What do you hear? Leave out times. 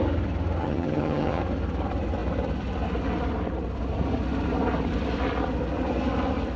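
Aircraft flying overhead.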